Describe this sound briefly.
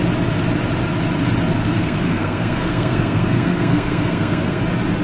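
Kochuri deep-frying in hot oil in a pan, sizzling steadily, over a steady low hum.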